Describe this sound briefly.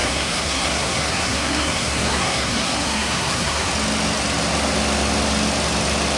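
Barn fan running steadily: a constant motor hum over an even rush of moving air.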